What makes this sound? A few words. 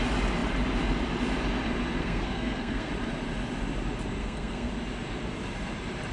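freight train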